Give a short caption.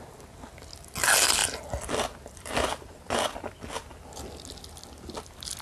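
Bite into a chunk of raw bitter melon close to a clip-on microphone.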